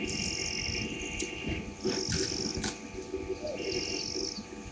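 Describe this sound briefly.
Night chorus of calling insects.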